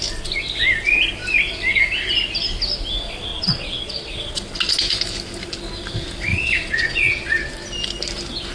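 Small birds chirping and twittering in many short, quick calls, with a brief cluster of sharp clicks about five seconds in.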